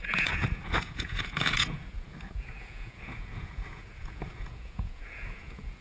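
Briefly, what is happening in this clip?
Trials motorcycle engine idling with a fast, even pulse.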